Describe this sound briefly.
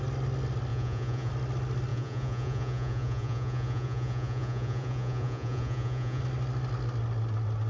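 Snowmobile engine running at low speed while towing a snow tube, its pitch rising and falling a few times as the throttle is eased on and off.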